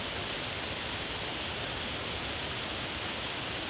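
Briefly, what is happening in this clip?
Waterfall pouring over a rock ledge into a pool: a steady, unbroken rush of falling water.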